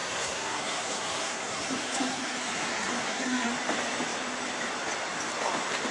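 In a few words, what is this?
freight train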